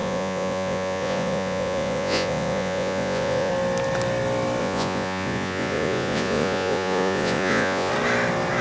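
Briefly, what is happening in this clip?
Carrier WeatherMaker 50TCQD 12.5-ton rooftop heat pump running in its defrost cycle: a steady compressor hum made of several held tones, with a few sharp ticks.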